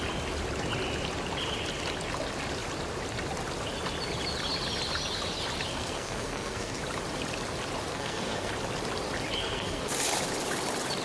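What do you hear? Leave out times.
A steady rushing hiss throughout.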